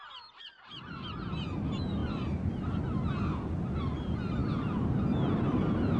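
A flock of birds calling in quick, overlapping chatter, several short curling calls a second. Beneath it, a steady low rumble starts about a second in and grows a little louder.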